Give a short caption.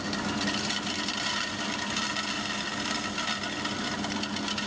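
A semi-trailer end-dump truck's diesel engine running steadily while the tipping bed spills crushed gravel out of the back onto the road, the stone pouring out in a continuous rasping rush.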